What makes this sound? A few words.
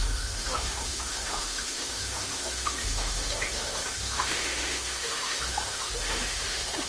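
water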